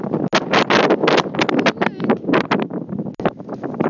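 Strong gusting wind buffeting a phone's microphone: a loud, irregular rumbling and crackling with uneven gusts.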